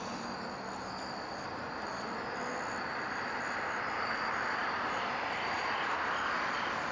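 Crickets chirping in a steady, regular pulse over a broad rushing background noise, which grows louder about halfway through.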